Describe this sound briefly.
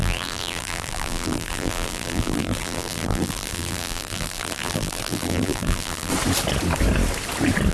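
Several wild boar, adults and young, grunting over and over in short, low, irregular grunts while rooting and feeding in wet mud.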